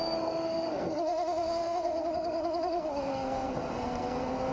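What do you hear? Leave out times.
Quadcopter motors and propellers (SunnySky 2216 1100kv motors with HQProp 9x5 props) whining at high throttle.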